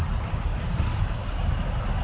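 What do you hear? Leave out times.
Locomotive horn sounding a chord of several notes: one long blast.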